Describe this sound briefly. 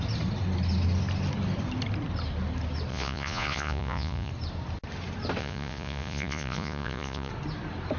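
Water splashing and sloshing in a steel bowl as mangoes, tomatoes and chilies are washed by hand, in many short irregular splashes, with chickens clucking.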